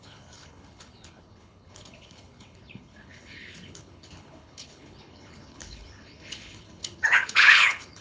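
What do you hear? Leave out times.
A pen full of young Japanese quail: faint high calls and small scratching sounds from the flock.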